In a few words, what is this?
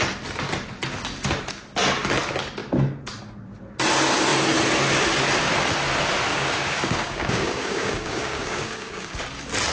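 pouring grain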